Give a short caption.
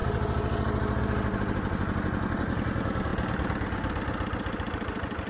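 Single-cylinder power-tiller diesel engine, fitted to a converted tractor, running steadily with a fast, even chugging beat.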